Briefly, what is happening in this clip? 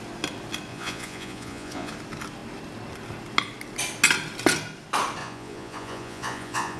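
A metal pizza cutter wheel scrapes and clicks against a ceramic plate as it rolls through a crusty baked sandwich.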